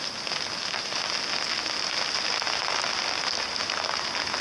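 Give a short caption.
Light rain falling, with many irregular drop ticks close by over a steady high-pitched hiss.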